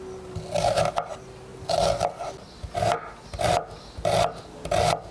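Chef's knife dicing an onion on a wooden cutting board: repeated cuts, each a crisp crunch through the onion ending in a knock on the board, starting about half a second in and coming roughly every half to two-thirds of a second.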